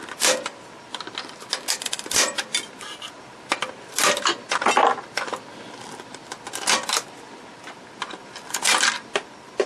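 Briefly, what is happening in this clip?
Small diagonal cutters snipping through the pins of an old, brittle plastic octal tube socket on a circuit board, breaking it apart.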